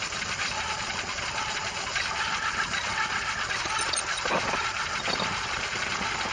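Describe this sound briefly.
Steady mechanical running noise, loud and even.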